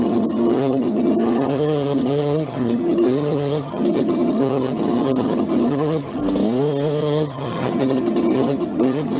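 Yamaha YZ125's two-stroke single-cylinder engine under way, revving up and dropping back several times as the throttle is worked, with wind rushing past the helmet microphone.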